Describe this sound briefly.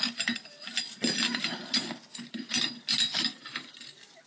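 A steel bearing puller being handled and fitted onto the bearing of an electric motor's rotor shaft: irregular metallic clicks and clinks of its jaws and arms against the bearing and housing.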